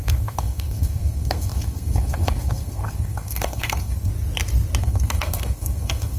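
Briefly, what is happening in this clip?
Vervet monkeys picking up and crunching scattered bird seed close by: an irregular run of small sharp clicks and crunches over a faint low rumble.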